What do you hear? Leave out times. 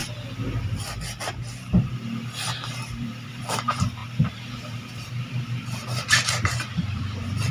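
Kitchen knife scoring the skin and flesh of a whole pompano on a wooden cutting board: irregular rasping strokes of the blade with a few sharper knocks against the board. A steady low hum runs underneath.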